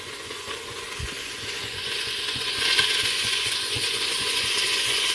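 Vegetables frying in oil in a pan on the gas hob: a steady sizzling hiss that grows louder about two seconds in.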